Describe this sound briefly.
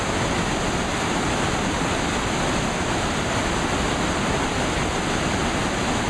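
Flooded James River rapids rushing: a loud, steady roar of churning whitewater.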